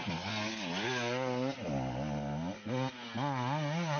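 Enduro motorcycle engine revving up and down over and over as the bike climbs a rough dirt trail and rides past close by.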